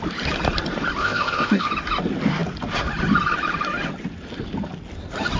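Fixed-spool spinning reel being cranked, winding in line against a hooked fish, with wind buffeting the microphone.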